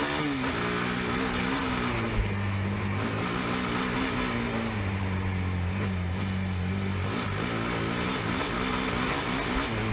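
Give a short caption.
Racing ATV (quad) engine running hard, its pitch rising and falling as the throttle is worked, with two brief drop-offs.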